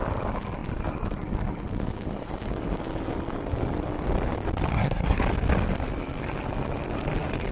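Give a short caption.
Honda CBR150R's single-cylinder engine revving as the motorcycle accelerates, under heavy wind noise on the microphone that grows as speed builds.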